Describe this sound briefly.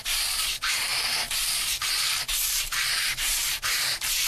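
A lump of potato charcoal scratching across smooth heavy drawing paper.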